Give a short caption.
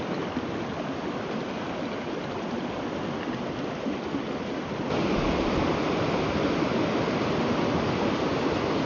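Rocky mountain stream rushing over stones and small cascades, a steady wash of water.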